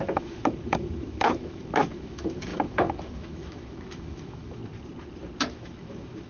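Irregular sharp clicks and knocks of raccoons feeding on cookies on a wooden deck, bunched in the first three seconds with the two loudest about a second and a half and two seconds in, then one more near the end.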